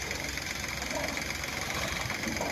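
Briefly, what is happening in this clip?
Sonalika diesel tractor engine running steadily at a low, even throb while the hitched trailer is tipped to dump its load of soil.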